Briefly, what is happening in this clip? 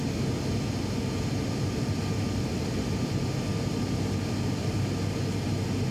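Cabin noise of an ATR 72-500's turboprop engines and propellers during the climb after takeoff: a loud, steady drone with a deep hum and a thin, steady whine above it.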